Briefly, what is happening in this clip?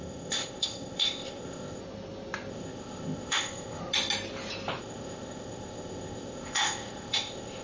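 A spoon clinking and tapping against bowls and a plastic container: about nine sharp, separate clinks, several of them in quick pairs, over a faint steady hum.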